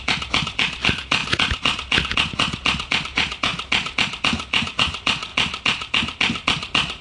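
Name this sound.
paintball marker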